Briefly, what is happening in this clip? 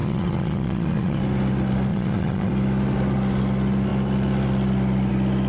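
Kubota MU4501 tractor's four-cylinder diesel engine running at a steady, even speed under load while pulling an 11-tine spring cultivator through the soil.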